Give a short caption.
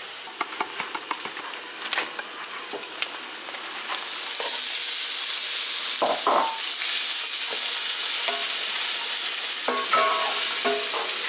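Sausage pieces and pecans sizzling in a cast iron skillet, with scrapes and clinks of a utensil stirring them.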